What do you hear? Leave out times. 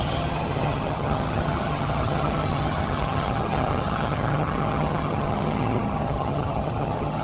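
Fire truck siren held at a steady high pitch alongside a low horn blast.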